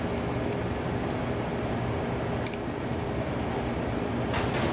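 Steady hum of kitchen ventilation, with a few faint ticks as a knife cuts along a sheepshead's back between the scales.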